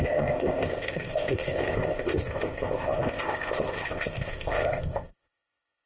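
Underwater sound picked up by the camera: water moving and bubbling, with a dense stream of small clicks and crackles. It cuts off suddenly about four and a half seconds in.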